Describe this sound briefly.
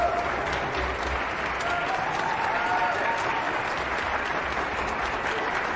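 Concert audience applauding steadily in a hall after a performance, with voices calling out over the clapping.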